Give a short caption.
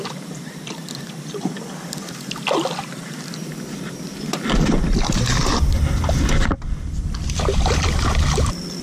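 Baitcasting rod and reel being handled in a small boat, with scattered sharp clicks and knocks and water sloshing against the hull.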